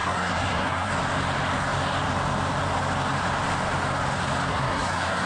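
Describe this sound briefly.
Claas Lexion 8900 combine harvester running steadily under load while cutting and threshing grain: an even engine drone mixed with the rushing noise of the threshing machinery and cutterbar.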